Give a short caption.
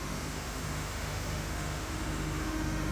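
Truck-mounted concrete boom pump running, its truck engine holding a steady note.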